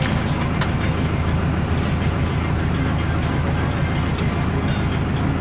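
Air-cooled Deutz F4L912 four-cylinder diesel of an Otokar M-2000 minibus idling steadily, heard from inside the cab. Two brief clicks sound within the first second.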